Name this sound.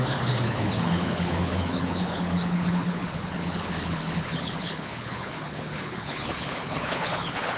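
birds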